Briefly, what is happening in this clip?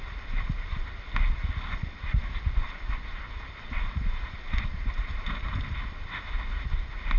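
Wind rumbling on the microphone in uneven gusts, with faint scattered clicks and rustles.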